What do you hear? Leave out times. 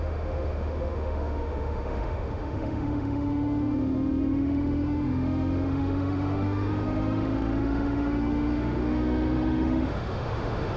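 BMW R1150GS flat-twin motorcycle engine running under way at a steady pitch.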